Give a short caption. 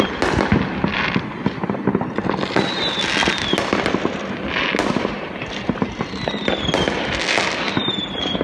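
Many fireworks going off across the neighbourhood at once.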